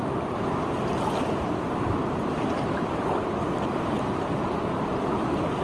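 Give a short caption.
Fast-flowing river current rushing steadily over rough water, a constant full roar of water with no breaks.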